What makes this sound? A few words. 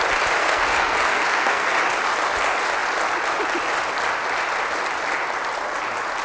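applause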